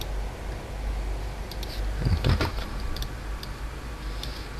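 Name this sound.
computer mouse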